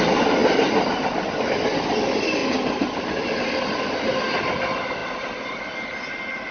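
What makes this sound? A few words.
freight train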